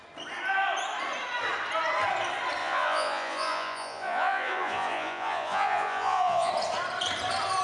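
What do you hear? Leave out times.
Basketball game in a gym: a ball dribbling on the hardwood court under continuous indistinct shouting and talking from players and spectators, echoing in the hall.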